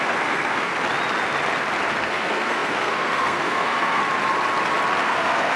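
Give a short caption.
Large audience applauding as an orchestral piece ends.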